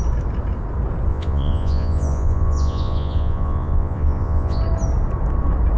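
Small birds giving short, high chirps every second or so, with a quick falling series of notes about two and a half seconds in, over a steady low outdoor rumble.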